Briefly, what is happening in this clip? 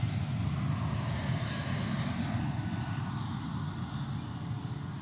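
Airplane passing low overhead.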